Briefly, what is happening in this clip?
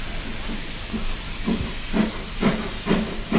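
Steam locomotive.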